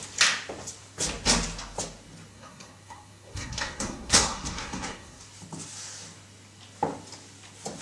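Irregular knocks and clicks of a wooden door and its handle and lock being worked, densest in the first half, over a steady low hum.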